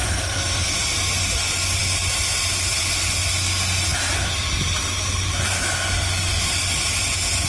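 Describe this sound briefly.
C11 class steam tank locomotive letting off a steady hiss of steam while it stands on the turntable, over a steady low hum.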